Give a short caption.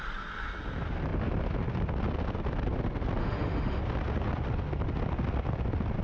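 Motorcycle running in traffic.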